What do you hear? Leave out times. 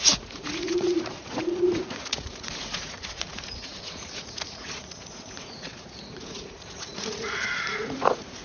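A pigeon cooing.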